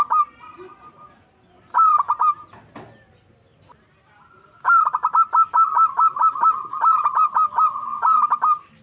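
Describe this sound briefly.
Zebra dove (perkutut) singing: phrases of rapid staccato cooing notes, repeated again and again with short pauses between them.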